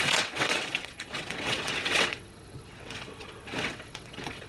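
Packaging crinkling and rustling as a folded pajama is unwrapped and pulled out. The noise is loudest and busiest for the first two seconds, with one sharp crackle near the start, then a few softer rustles as the garment is lifted.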